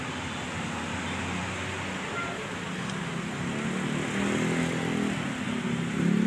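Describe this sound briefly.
Street traffic passing close by: an intercity coach's engine running as it pulls away, with cars going past.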